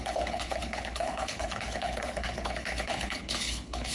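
A metal fork beating thick Greek yogurt and sugar inside a plastic yogurt tub: a quick, irregular run of light clicks and scrapes as the fork knocks and drags against the tub's sides and bottom.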